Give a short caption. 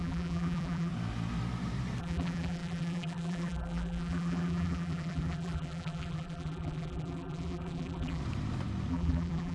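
Triumph Trident 660's inline three-cylinder engine running at low speed on a rough stony track, its pitch rising and falling with the throttle.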